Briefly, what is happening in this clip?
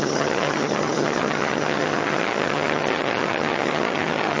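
Steady rush of wind on the microphone with road noise, recorded from a vehicle moving at about 75 mph on a highway.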